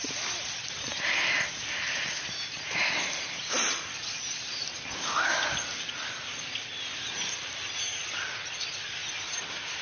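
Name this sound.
outdoor ambience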